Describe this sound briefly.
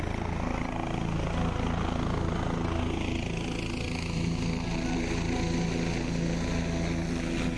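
A steady low mechanical drone with a hiss over it.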